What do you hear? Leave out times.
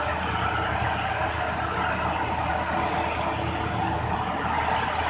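Diesel engine of heavy open-cast mining machinery idling with a steady low hum.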